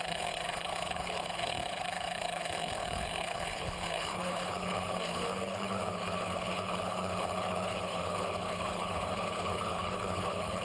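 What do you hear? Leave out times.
Tricopter's electric motors and propellers running in flight, close to the microphone: a steady whine made of several tones whose pitches shift up and down as the throttle changes.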